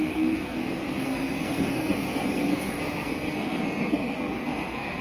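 Meitetsu 6500 series electric train departing an underground platform: steady running noise of wheels on rail with a wavering motor hum as the cars go past.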